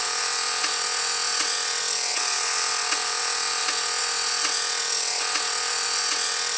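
Electromechanical LED chaser running: a steady electric buzz from its drive, with its rotary selector switches clicking as they step across their contacts, about one click every three-quarters of a second. The sound cuts off suddenly at the end.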